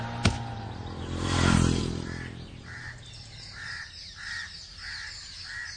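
A crow cawing repeatedly: a run of six or so short caws about every half second, after a brief swell of noise that rises and fades near the start.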